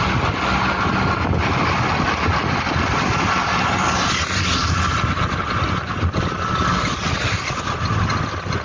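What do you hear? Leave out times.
Auto-rickshaw on the move: its small engine running steadily under a constant rush of road and wind noise.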